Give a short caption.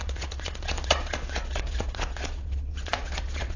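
A deck of tarot cards shuffled by hand, a dense run of quick papery slaps and flicks as the cards are passed from hand to hand.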